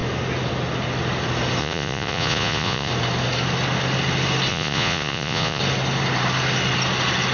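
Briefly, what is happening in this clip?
New Holland T7.270 tractor's six-cylinder diesel engine running steadily under load as it pulls a five-furrow reversible plough through the soil.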